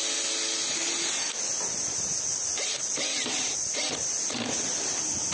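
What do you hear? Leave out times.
Cordless drill driving screws through a strap into wooden slats.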